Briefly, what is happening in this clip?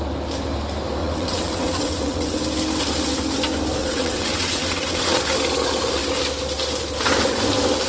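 Excavator-mounted flail mower on a Volvo mini excavator running steadily as it cuts and shreds bamboo, with its diesel engine and hydraulics droning under several loud crunching surges as the flail bites into the stalks.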